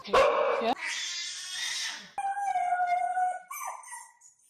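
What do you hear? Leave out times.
A cat meowing.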